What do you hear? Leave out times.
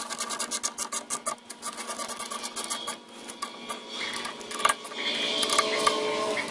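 Socket-wrench ratchet clicking in quick runs as the water pump housing screws are tightened down on an outboard lower unit.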